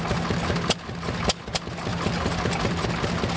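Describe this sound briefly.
Vintage stationary engines running.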